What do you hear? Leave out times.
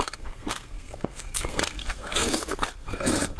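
Close-up chewing of yogurt full of passion fruit seeds and black sesame, the seeds crunching in a dense, crisp run of crackling clicks. Now and then a plastic spoon scrapes in the plastic bowl.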